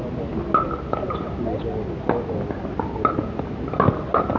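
Irregular sharp pops of pickleball paddles striking a plastic ball, each with a brief ringing tone, about two a second.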